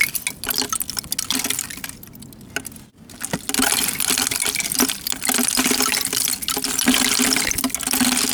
Soundscapes > Nature
Recorded that sound by myself with Recorder - H1 Essential